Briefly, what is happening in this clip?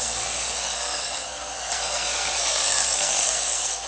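Ryobi belt-and-disc sander running steadily with a plywood piece pressed against its sanding disc, a continuous grinding hiss over the motor's hum.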